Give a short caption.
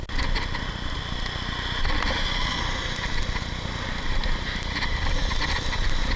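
Wind rushing over the microphone of a camera riding on a moving bicycle, with road rumble and frequent short knocks and rattles as the bike goes over bumps.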